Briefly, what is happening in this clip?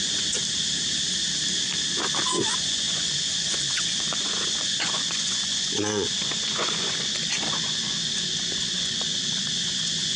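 Steady drone of insects with a few brief squeaking calls and scattered clicks.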